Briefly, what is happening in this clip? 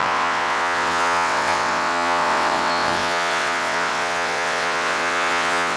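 Steady road-traffic noise.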